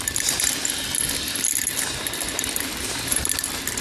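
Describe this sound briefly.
Mountain bike riding fast down dirt singletrack: a steady rush of tyre and wind noise under constant rattling and clanking of the chain and frame.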